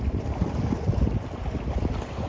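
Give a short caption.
Wind buffeting the microphone: a loud, uneven rumble that gusts and flutters throughout.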